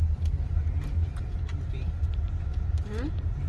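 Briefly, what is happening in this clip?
Steady low rumble of a car's engine and tyres heard from inside the cabin while driving on a gravel road, with faint voices briefly in the background.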